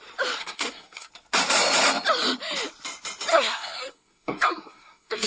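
A person's short cries and whimpers, several with pitch falling away, amid rustling and sharp knocks, with a loud rough burst about one and a half seconds in.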